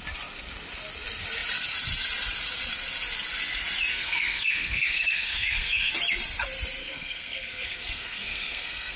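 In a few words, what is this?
pouring water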